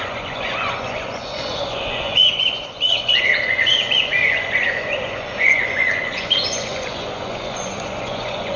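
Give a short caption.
Wild birds singing and chirping throughout, with varied whistled calls that include runs of quick downward-sweeping notes, over a faint background hiss.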